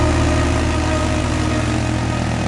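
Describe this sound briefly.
Motocross bike engine running.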